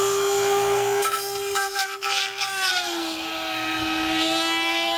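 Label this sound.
rotary tool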